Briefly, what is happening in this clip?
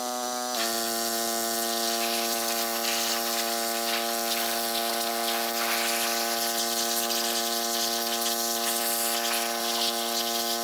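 Pressure washer running with a steady motor-and-pump whine and the hiss of its water jet spraying down a lawn mower.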